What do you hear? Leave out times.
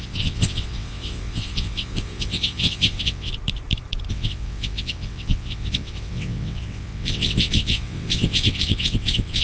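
Small white plastic bottle caps tapped and clicked close to the microphone in quick, typing-like runs of clicks.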